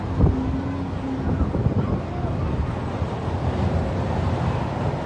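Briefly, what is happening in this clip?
Tornado spinning carnival ride in motion, heard from a rider's seat.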